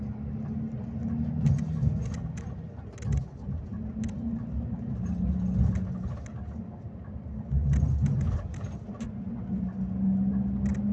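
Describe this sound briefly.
Scania coach driving at night, heard from the front of the cabin. Its engine and road noise make a steady low drone that swells and fades, with scattered clicks and knocks of body rattle.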